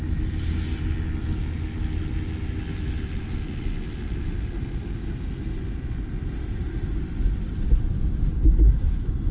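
A distant paramotor engine drones steadily under a low rumble of wind on the microphone, with a few low gusty thumps near the end.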